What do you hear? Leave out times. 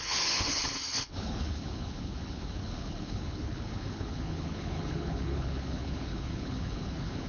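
Manual metal lathe running.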